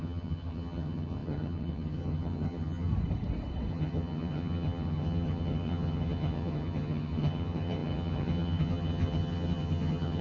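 E2 series Shinkansen train rolling slowly past on depot tracks: a low rumble of wheels on rail that grows louder, with a thin steady high-pitched whine over it. Sharper clacks come through near the end as the wheels run over the track.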